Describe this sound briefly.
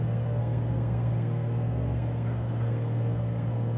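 A steady low mechanical hum runs throughout.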